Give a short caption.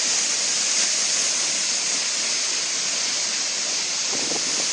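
Steady rushing roar of a waterfall plunging into its pool.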